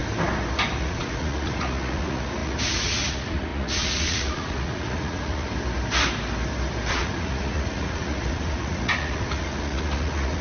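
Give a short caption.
Olma OBIFOLD blanket folding machine running with a steady hum while it folds.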